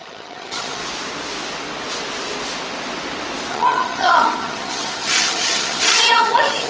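A boy's voice speaking a few short phrases, with a steady background hiss that steps up about half a second in.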